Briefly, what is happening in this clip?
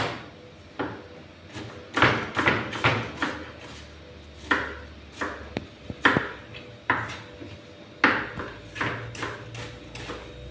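Knife chopping onions on a plastic cutting board: irregular knocks of the blade striking the board, often in quick runs of several strokes.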